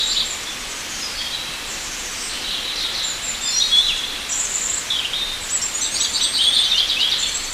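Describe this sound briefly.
Small birds chirping and twittering faintly throughout.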